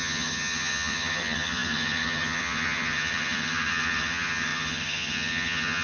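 Two Kato N scale GE AC4400CW model locomotives running coupled together on track: a steady motor whir and wheel-on-rail running noise with a constant low hum underneath.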